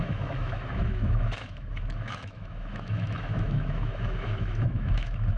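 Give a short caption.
Sea water rushing and splashing against the bow of an Epic V7 surf ski as it is paddled through chop.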